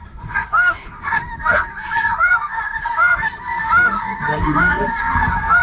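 Geese honking: loud honks repeating about every half second over a steady background chorus of calls.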